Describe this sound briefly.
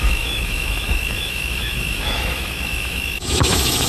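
Crickets chirring steadily in a high, even tone.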